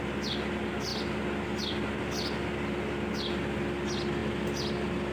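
A bird repeating a short, high, downward chirp, a little more than once a second, over a steady low hum from a running washing machine.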